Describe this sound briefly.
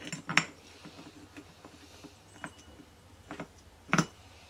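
Metal clutch parts of a Derbi Euro 3 engine clinking and knocking against each other and the aluminium crankcase as they are handled and fitted onto the shaft. A few sharp clinks come at uneven intervals.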